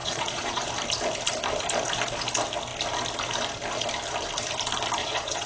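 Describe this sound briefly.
Water moving steadily, an even hiss flecked with many small splashes.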